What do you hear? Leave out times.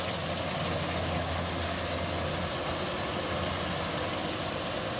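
Kubota DC-105X rice combine harvester running steadily as it cuts rice: diesel engine hum and threshing machinery.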